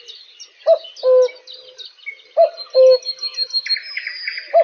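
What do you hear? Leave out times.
Birdsong.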